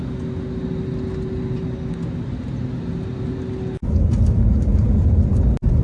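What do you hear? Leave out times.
Passenger airliner noise, steady engine and air rumble, in a run of short spliced clips.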